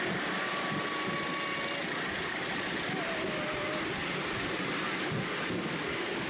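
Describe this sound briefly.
Ride-on miniature steam locomotive, LNER 458, hauling its passenger train along the track: a steady rushing noise of the moving train.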